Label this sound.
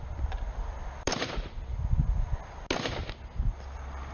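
rifle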